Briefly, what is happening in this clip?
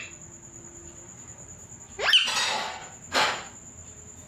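Rose-ringed parakeet calling.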